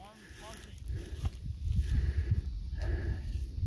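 Low wind rumble on the microphone, with a few faint, quick chirps in the first second.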